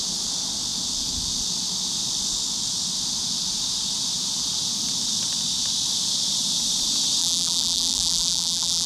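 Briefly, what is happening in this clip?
Steady high chorus of insects.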